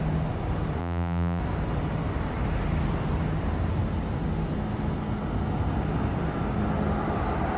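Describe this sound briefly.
Transperth A-series electric multiple unit pulling into the platform and braking to a stop, its motors whining down in falling pitch over a steady rumble.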